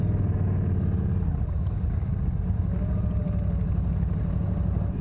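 Yamaha V Star 1300 V-twin engine running steadily as the motorcycle pulls away and rides at low speed. A continuous low drone is heard from on the bike.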